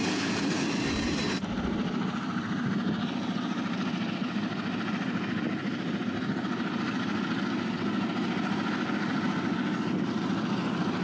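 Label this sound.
freight train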